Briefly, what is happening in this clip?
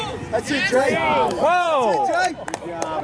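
Several people shouting and calling out over one another across a soccer field, the voices of sideline spectators and players overlapping throughout.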